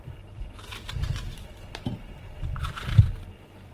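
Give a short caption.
Strawberries being hulled by hand and dropped into a plastic beaker: irregular soft clicks, rustles and a few louder knocks.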